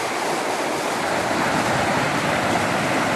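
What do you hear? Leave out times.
River rapids: white water rushing steadily over rocks and ledges, a continuous roar of churning water.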